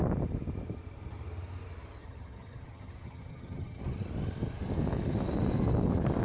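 Motorcycle running under heavy wind rumble on a helmet-mounted microphone. The noise comes in gusts at first, eases off about a second in, and builds up again from about four seconds in as the bike gets moving.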